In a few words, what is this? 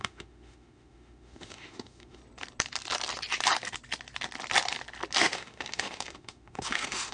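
card pack wrapper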